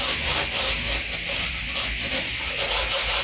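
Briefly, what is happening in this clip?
Paintbrush scrubbing oil paint onto canvas.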